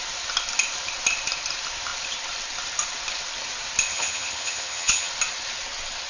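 Pork ribs sizzling in hot oil in a wok on high heat: a steady hiss, broken by many short clicks and scrapes of utensils against the wok as hoisin sauce is spooned in.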